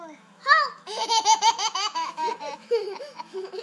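A baby laughing at being tickled on the feet: a loud squeal a little before a second in, then a fast run of short, high-pitched laughs, about five a second.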